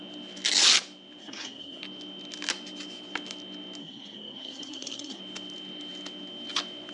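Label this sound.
power tool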